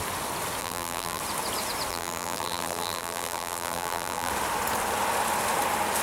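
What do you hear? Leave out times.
Shallow stream running over gravel riffles.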